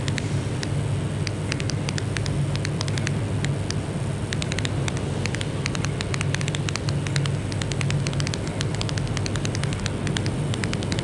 Glasgow, UK - Interference Between Platforms 5-6
Recorded with an Audio-Technica AT825b (stereo x/y) into a Sound Devices 633.